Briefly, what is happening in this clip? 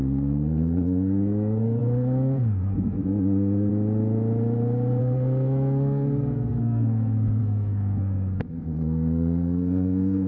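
2010 Kawasaki Z1000 inline-four running through an aftermarket Yoshimura carbon-fibre 4-into-1 exhaust, accelerating hard through the gears: the pitch climbs and drops sharply at each upshift, several times over.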